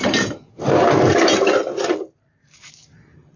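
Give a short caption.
Rusty scrap metal clattering and scraping as pieces are pulled out of a heap of old cans, rods and tools, in three bursts of clanking with pauses between.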